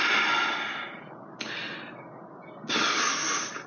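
A woman breathing audibly without words: three breaths, the first the longest and fading out, a short one in the middle, and another just before she speaks again.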